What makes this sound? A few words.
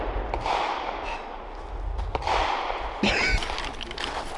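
gunshot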